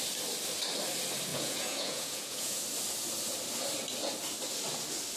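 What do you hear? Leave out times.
Steady hiss of kitchen background noise with frequent light clicks and clatter of utensils, such as a knife scraping and tapping a steel bowl of filling.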